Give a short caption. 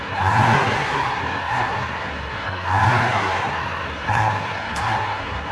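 Mitsubishi Colt engine revved repeatedly while the car stands still.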